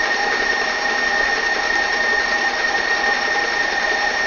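Stand mixer running steadily with a high motor whine, its beater creaming butter, sugar and egg yolks in a steel bowl.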